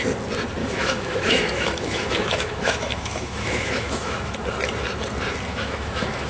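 English Mastiff chewing and gnawing on a raw pork butt, with irregular clicks and smacks from the jaws working the meat.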